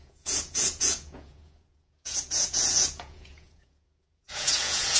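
Aerosol spray can fired in three bursts of hiss into the ports of a diesel injector, flushing fluid through its internal passages; the first burst comes as a few quick spurts.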